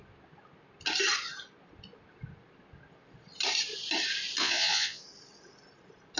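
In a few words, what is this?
frying pan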